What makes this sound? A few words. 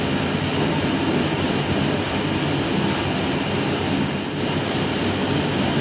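nail brush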